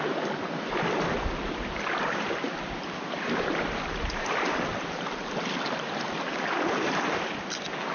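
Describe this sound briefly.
Steady rush of flowing river water.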